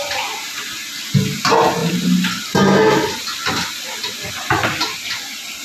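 Stainless steel bowls being washed by hand with water, the metal clinking and scraping against each other and the tile floor, with a couple of louder clatters near the middle.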